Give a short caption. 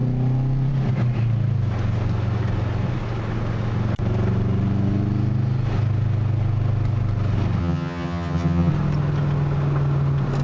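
Subaru WRX turbocharged flat-four through an aftermarket catback exhaust, heard from inside the cabin while driving. The engine note climbs under acceleration several times, dropping back in between.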